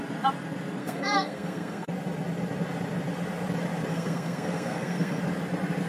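Steady low hum of room noise, with a brief faint high-pitched voice-like sound about a second in.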